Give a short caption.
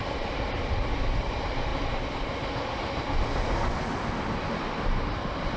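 Loaded hopper wagons of a long freight train rolling past with a steady rumble and wheel noise.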